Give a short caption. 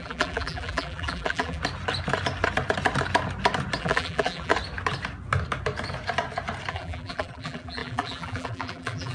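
A spoon stirring a thick sour cream and kefir mixture in a plastic mixing bowl: quick, continuous scraping and clicking against the bowl.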